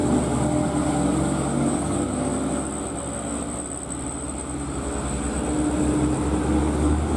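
Sand-laden Mitsubishi Canter dump truck's diesel engine pulling up a steep climb as the truck drives past, running steadily under load.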